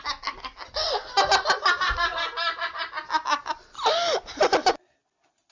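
People laughing hard in a small room, with several sharp knocks of movement among the laughter. The laughter cuts off suddenly about four and a half seconds in.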